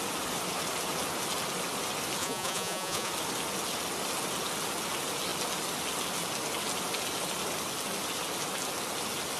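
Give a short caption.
Steady rain falling: an even hiss of countless drops that holds at the same strength throughout, with no pauses.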